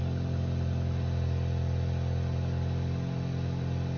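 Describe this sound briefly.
Volkswagen Passat 1.8 TSI turbocharged four-cylinder idling steadily just after a cold start, heard through an exhaust with the rear muffler deleted.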